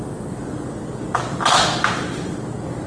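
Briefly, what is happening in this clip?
Chalk drawn across a blackboard.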